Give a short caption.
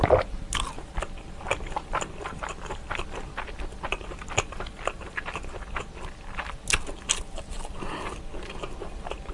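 Close-miked eating sounds.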